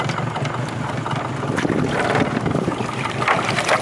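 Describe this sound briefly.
Wind buffeting the microphone over open water, a steady rumble.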